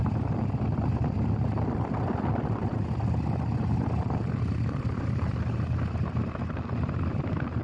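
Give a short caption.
2000 Harley-Davidson Softail Deuce's 88 cubic inch Twin Cam V-twin engine running while the motorcycle is ridden.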